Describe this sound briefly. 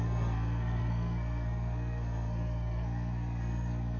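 New Holland 3630 tractor's three-cylinder diesel engine running steadily under load while pulling a tiller through the soil. It starts loud and fades slowly as the tractor draws away.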